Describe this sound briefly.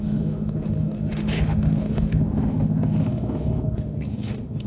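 A donut boat's motor running with a steady low hum as the boat moves across the water, with short splashes of water against the hull.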